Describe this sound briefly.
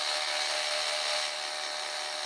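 Milling machine cutting the scallop into a Stuart D10 model steam-engine cylinder casting with an end mill.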